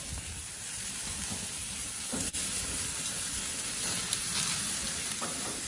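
Pork spare ribs and chicken drumsticks sizzling on a hot gas grill over open flames: a steady hiss over a low rumble, broken for an instant about two and a half seconds in.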